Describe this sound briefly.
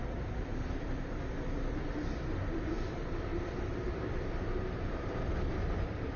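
Hong Kong MTR M-Train metro car running, heard from inside the carriage: a steady rumble of wheels and running gear.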